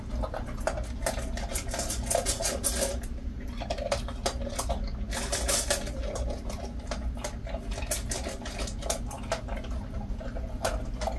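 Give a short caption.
Jindo dog eating from a stainless steel bowl: irregular crunching and clicking as it chews its food and its teeth and tongue tap the metal.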